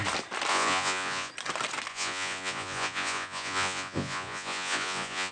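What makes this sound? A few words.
plastic bag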